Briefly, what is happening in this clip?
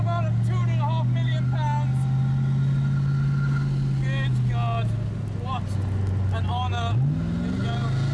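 Koenigsegg Regera's twin-turbo V8 heard from the open cockpit under hard acceleration.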